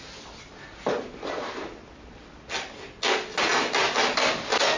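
Scissors cutting along a sheet of radiator reflector foil: a rapid run of crisp snips, about five a second, starting a little past halfway, after a few softer single sounds earlier.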